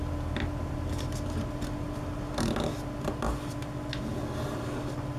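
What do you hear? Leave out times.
Paper rustling and crinkling as a sheet of origami paper is folded and tucked by hand: scattered light crackles.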